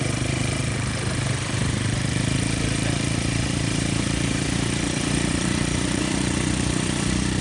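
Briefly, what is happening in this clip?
ATV (quad bike) engine running with a steady low drone, its pitch shifting a little as the quad moves.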